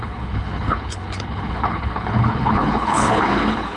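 Stock car's V8 engine running steadily at low speed.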